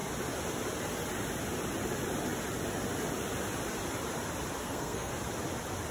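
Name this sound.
stream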